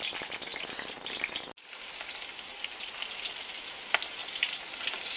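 Hot oil sizzling in a wide steel pan over a gas burner, first around two flat pale slabs, then around floured fish pieces after a brief break about one and a half seconds in. It is a steady fine crackle with one sharper pop a little past the middle.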